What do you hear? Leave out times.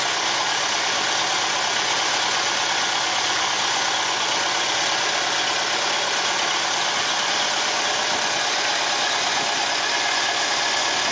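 Isuzu 4JG-series four-cylinder intercooled turbodiesel running steadily at idle on an engine stand, outside the vehicle for a test run.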